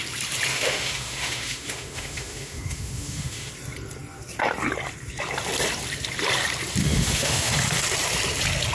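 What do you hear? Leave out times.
Shallow canal water splashing and sloshing as someone wades and gropes through it.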